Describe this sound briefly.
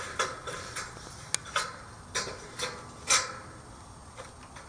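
Black chicken pecking at the camera close up.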